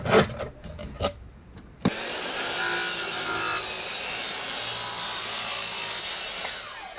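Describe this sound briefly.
Hand saw cutting through 1/2-inch plywood: a few short starting strokes.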